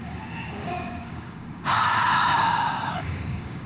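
A man's long sigh close to a handheld microphone. It starts suddenly about two seconds in and fades away over about a second and a half.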